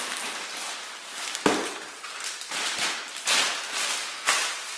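Plastic wrapping crinkling and rustling as a float tube packed in it is lifted out of a cardboard box and handled, with a few sharp crackles, the loudest about one and a half seconds in.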